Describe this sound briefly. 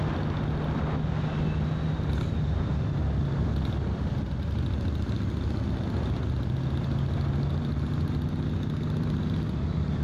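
Honda Valkyrie F6C's flat-six engine running under way on the road, its pitch rising and falling gently with the throttle, among the engines of other motorcycles riding close by.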